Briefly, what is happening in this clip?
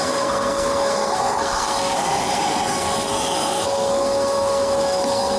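Vacuum cleaner running steadily with a held whine, its hose attachment sucking dust from a refrigerator's condenser coils under the fridge.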